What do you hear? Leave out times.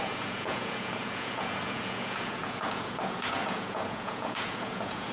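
Irregular light clicks and taps of small fastener parts and hand tools being handled while fitting the lower part of a boat canvas fastener into a wooden board, over a faint steady hum.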